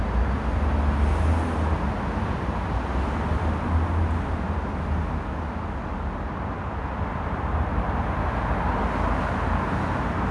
대한민국 서울특별시 서초구 잠원동 반포지하차도 - Banpo Underground Roadway
Banpo Underground Roadway, Tunnel, Cars and Motorcycles passing by
반포지하차도, 자동차, 오토바이